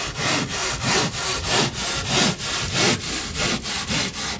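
Handsaw cutting through the neck of a rigid foam taxidermy coyote form: quick back-and-forth rasping strokes, about three a second.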